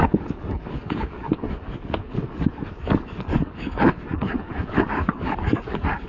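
Horse walking on a grassy path: irregular, soft hoofbeats, with a short high whistle-like tone near the start.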